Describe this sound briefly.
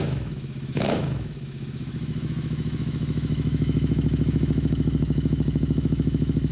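Royal Enfield 650 parallel-twin engine idling through a full stainless-steel aftermarket exhaust with an aero-style end can and its standard baffle insert.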